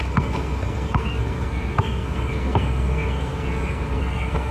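A basketball bouncing four times, about one bounce every 0.8 s, stopping about three seconds in, over a faint steady hum.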